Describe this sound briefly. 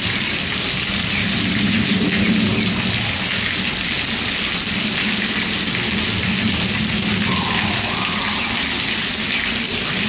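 Steady rush and patter of water running over the rocks of a shallow stream, with a constant high-pitched hiss above it.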